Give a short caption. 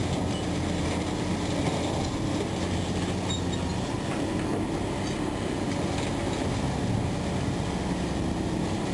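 Heavy diesel scrapyard machinery running steadily under load while it tears apart the body of an old box truck, with metal scraping, screeching and crunching.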